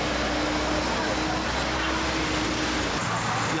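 A nearby motor-vehicle engine running steadily: a low rumble with a steady hum over it, which cuts off about three seconds in.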